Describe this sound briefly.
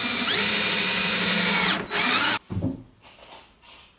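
DeWalt cordless drill driving a screw into plywood.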